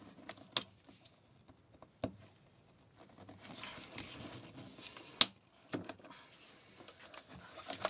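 A small pick and gloved fingers working the plastic quick-connect clips of a fuel line on a fuel pump module: scattered sharp clicks, the loudest a little past halfway, with light scraping before it.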